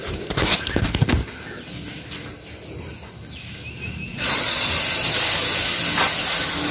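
A few short knocks about half a second in over quiet surroundings, then, from about four and a half seconds in, a sudden steady high-pitched hiss.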